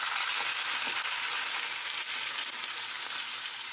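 Broth poured into a hot skillet of browned pulled pork, sizzling with small crackles. The sizzle starts suddenly as the liquid hits the pan and slowly dies down.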